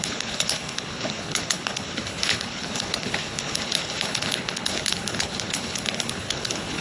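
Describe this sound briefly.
A small wood campfire of burning twigs and sticks crackling.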